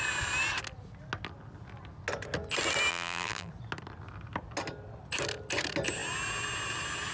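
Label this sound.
impact wrench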